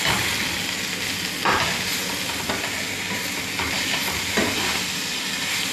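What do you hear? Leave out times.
Chicken pieces with onion and masala sizzling in a frying pan as they are stirred, with the spoon scraping the pan a few times.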